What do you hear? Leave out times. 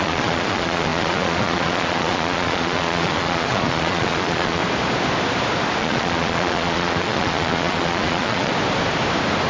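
Merced River rapids, a loud, steady rush of fast white water.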